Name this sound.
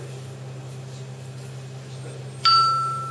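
chime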